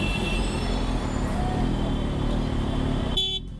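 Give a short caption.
Kawasaki Ninja ZX-6R inline-four engine running at low speed in dense street traffic, with other vehicles' horns tooting in short toots throughout.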